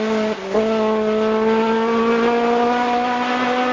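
Engine of a race-prepared hatchback hillclimb car held at high revs as it powers out of a bend and away, with a brief dip in the note about half a second in before it picks up again.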